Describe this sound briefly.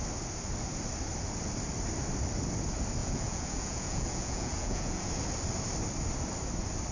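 Ocean surf.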